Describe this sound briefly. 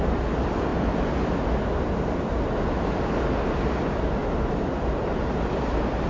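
A train crossing a steel truss railway bridge.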